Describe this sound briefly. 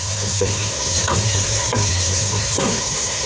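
Chopped onions and garlic frying over low heat in a stainless steel pot, with a steady sizzle. A wooden spoon stirs and scrapes against the pot in short, irregular strokes.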